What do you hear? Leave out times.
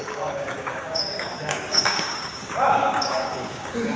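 Badminton doubles rally in a large hall: rackets hit the shuttlecock with sharp cracks and shoes squeak in short high chirps on the court.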